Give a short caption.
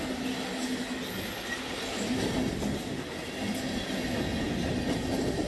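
A train running steadily by, its cars rolling past with a continuous low rumble and a steady hum.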